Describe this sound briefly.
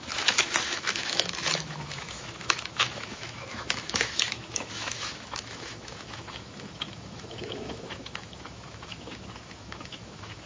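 Paper wrapper around a breakfast burrito crinkling as it is held and handled, in several bursts, with quiet chewing between them.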